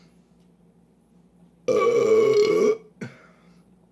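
A loud burp lasting about a second, starting about two seconds in, from a man who has just chugged a bottle of stout.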